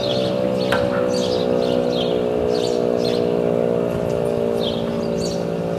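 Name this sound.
siren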